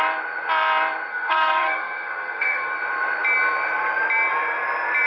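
Diesel locomotive sounds from the DCC sound decoder of an Athearn SD50 model locomotive: the engine drones steadily under three short horn blasts, followed from about halfway in by a bell ringing about once a second.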